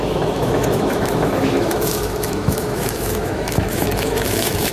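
Clear plastic packaging crinkling and rustling as hands handle it, with sharp crackles throughout over a steady low hum.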